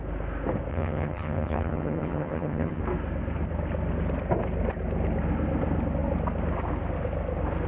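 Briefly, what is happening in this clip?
Fishing boat's engine running steadily under wind and sea noise, with scattered small clicks and knocks.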